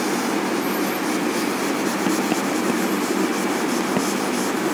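Whiteboard marker writing on a whiteboard: faint, repeated short scratchy strokes over a steady background hiss.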